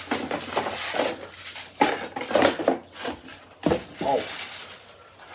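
Plastic packaging rustling and crinkling in irregular bursts as it is handled and pulled open, with a couple of sharp clicks about two and four seconds in.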